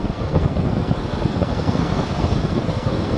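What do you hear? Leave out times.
Motorcycle riding on an open road: a steady rush of wind and road noise with the engine running underneath.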